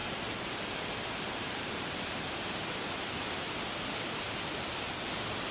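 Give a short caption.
Steady, loud rush of a tall waterfall pouring down a rock face into a pool, heavy in hiss.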